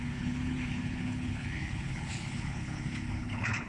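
Diesel engines of a Kobelco SK200 Super crawler excavator and a ten-wheel dump truck running steadily as soil is loaded. A short sharp knock comes near the end.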